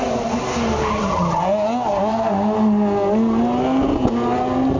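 A rally car's engine at high revs as the car slides past on tarmac, its tyres scrubbing. The engine note dips about one and a half seconds in, then climbs and holds as it powers away. A couple of sharp clicks come near the end.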